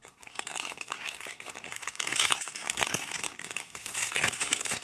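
Clear plastic wrap being torn and crumpled off a boxed perfume by hand: a dense run of crinkling and crackling that dies away about four and a half seconds in.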